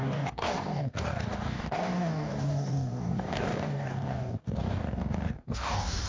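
Roars and growls from a big cat, a string of them, each mostly falling in pitch, cut off abruptly several times. They are dubbed over an athlete baring his teeth. A whooshing sweep comes near the end.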